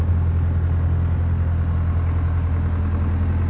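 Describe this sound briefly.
Massey Ferguson MF 30 industrial tractor engine running while the tractor is driven.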